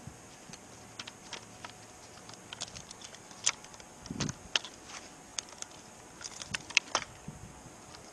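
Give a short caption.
Scattered light clicks and clinks of metal climbing and rigging hardware (carabiners and rope gear) being handled at a tree climber's harness.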